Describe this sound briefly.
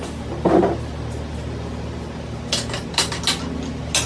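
Metal motorcycle rear paddock stand being handled and set under the rear wheel.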